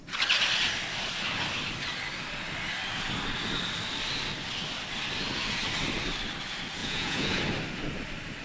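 Radio-controlled monster truck driving on concrete: a high motor whine that rises and falls as it speeds up and slows, over a steady low rumble.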